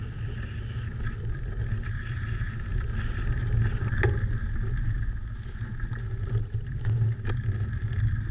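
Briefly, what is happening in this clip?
Low rumble of wind on the handlebar-mounted camera's microphone and a bicycle rolling over a gravel path, with a few sharp knocks.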